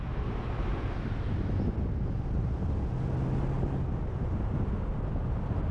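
Car on the move: steady engine and road rumble, with wind buffeting the microphone.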